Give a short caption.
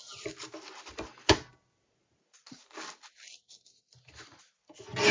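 Paper sheets rustling and sliding on the base of a paper trimmer as they are lined up for a cut.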